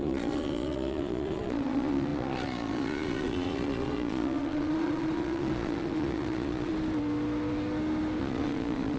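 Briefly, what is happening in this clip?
Kawasaki ZX-10R inline-four sportbike engine accelerating hard at full throttle.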